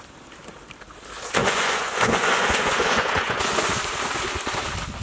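A sudden heavy splash about one and a half seconds in, then water churning and spraying: a person plunging off a water slide into a swimming pool.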